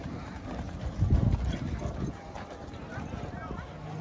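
Horses' hooves clopping on a dirt track as a racehorse is walked beside a pony horse, with a louder low rumble a little over a second in.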